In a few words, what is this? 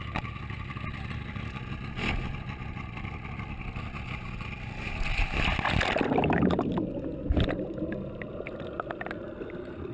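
water splashing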